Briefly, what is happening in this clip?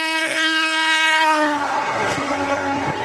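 A WAG-7 electric locomotive's horn sounds continuously as it charges through the station, with two brief breaks.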